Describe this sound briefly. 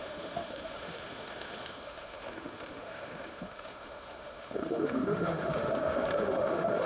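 A scuba diver breathing slowly through a regulator.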